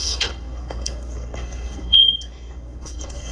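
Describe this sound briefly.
Eating chatpate: metal spoons clinking and scraping against bowls, with chewing, in scattered small clicks and scrapes.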